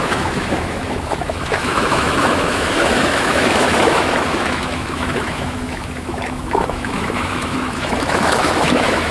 Soundscapes > Nature
AMBIENCE-EXTERIOR-BEACH-WAVES-ROCKS-4824
Beach ambience recorded in Saint-Raphaël, France Smallwaves crashing on the beach's rocks, boulders. Recorded with a tascam DR40.
field-recording, Mediterranean, nature, seaside, shore